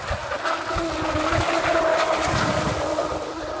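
Radio-controlled speedboat's motor running at speed, a steady high whine that grows louder toward the middle as the boat comes closest, then eases off.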